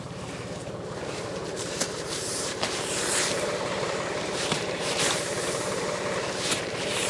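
John Deere 820 three-cylinder diesel tractor idling steadily, with a few short sharp cracks and brief rustles over it from frozen hay being pulled apart.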